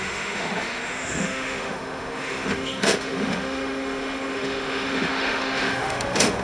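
Distant engine drone, steady with a lower hum coming in near the end, and a few sharp clicks.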